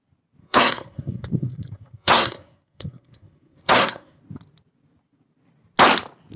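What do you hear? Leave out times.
Semi-automatic pistol fired in slow aimed fire.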